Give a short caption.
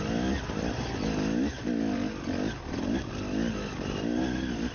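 KTM enduro dirt bike's engine revving up and down again and again as the throttle is worked, pulling the bike up a steep, leaf-covered forest trail.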